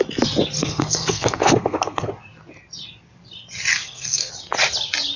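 Dry leaves crackling and rustling as cats scuffle over a dead bird and one snatches it: a dense run of sharp crackles for about two seconds, then lighter, higher rustling near the end.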